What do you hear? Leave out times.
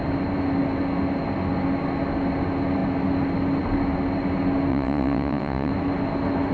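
Caterpillar hydraulic excavator's diesel engine and hydraulics running steadily under digging load, heard from inside the cab, with a steady hum throughout.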